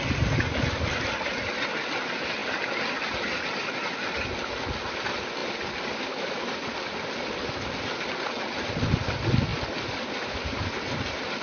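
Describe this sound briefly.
A heavy jet of well water gushes steadily from a 6-inch irrigation pipe into a flooded channel.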